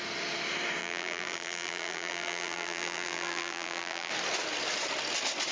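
A vehicle engine running steadily under a constant rushing noise; its steady hum fades out about three and a half seconds in.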